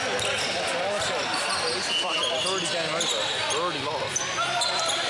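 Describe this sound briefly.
Basketball game sounds: a ball bouncing on the wooden court under the overlapping voices and shouts of players and spectators.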